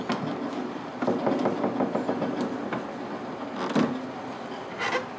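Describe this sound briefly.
Small clicks and rattling handling noise.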